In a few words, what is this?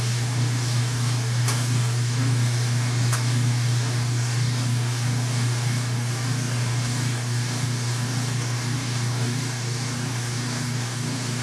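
washing machine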